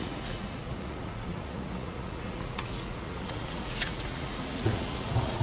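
Steady low hum of a shop's background noise, with a few brief rustles of handling as the camera brushes through hanging faux fur.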